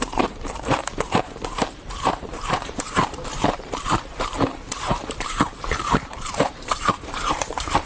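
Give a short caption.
Fluffy freezer frost being bitten and chewed, a steady run of crisp crackling crunches.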